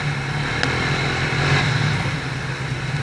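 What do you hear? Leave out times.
Quad bike engine running under way, its pitch rising and falling as the throttle opens and closes. A few sharp knocks sound over it.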